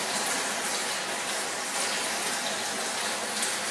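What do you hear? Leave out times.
Pumped water falling from pipes onto a roof of corrugated metal sheets, a steady dense patter like heavy rain on a tin roof.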